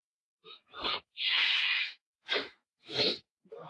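Man with a cold sneezing and sniffling into a tissue: a string of short noisy bursts, with one longer, noisier one about a second in.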